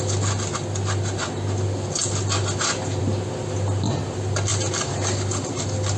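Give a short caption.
Hard-boiled egg rubbed over the coarse side of a metal box grater: faint, repeated scraping strokes.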